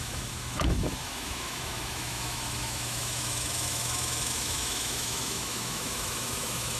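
A truck door slammed shut once, loud and sharp, about half a second in, over a steady low hum.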